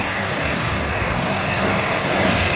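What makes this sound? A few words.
tractor engine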